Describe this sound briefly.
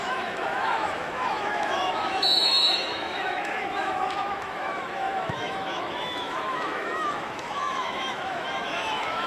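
Crowd babble in a large arena: many overlapping voices of spectators and coaches around the wrestling mats, at a steady moderate level.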